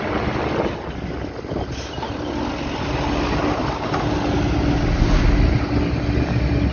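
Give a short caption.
Heavy diesel earthmoving machinery running steadily, its engine hum slowly growing louder.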